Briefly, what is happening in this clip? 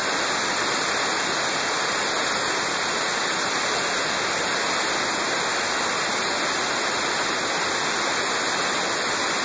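Steady, even, hissing rush of wind noise on a motorcycle-mounted camera at road speed. It is mostly high-pitched and unchanging, and no engine note comes through it.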